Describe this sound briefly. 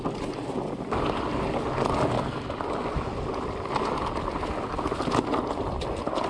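Mountain bike riding on a dirt trail, heard from a handlebar camera: wind buffeting the microphone over the tyres rolling on the ground.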